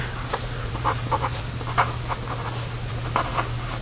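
Handwriting on lined notebook paper: a series of short, faint scratching strokes as numbers and a degree sign are written. A steady low hum runs underneath.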